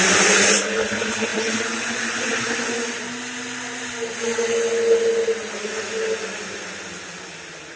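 Homemade multirotor drone's motors and propellers spinning while it sits on the ground, a steady whirring hum. A loud rushing hiss cuts off about half a second in, and the whir slowly winds down near the end. One motor isn't running, so the drone can't lift off.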